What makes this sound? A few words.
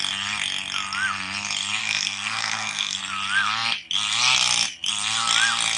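bird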